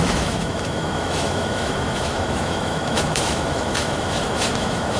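Footsteps crunching through dry fallen leaves, with a few sharp snaps, the loudest about three seconds in.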